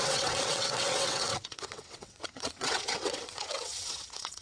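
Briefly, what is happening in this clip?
Hand-cranked ice auger grinding its way into lake ice.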